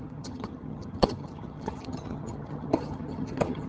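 Tennis ball in play during a rally: sharp pops of racket strikes and ball bounces on a hard court, the loudest about a second in and two more near the end, over a low steady background noise.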